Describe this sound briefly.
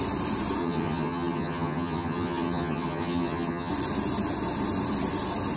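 Brastemp Luxo BLR24Z top-load washing machine filling with water, a steady rush.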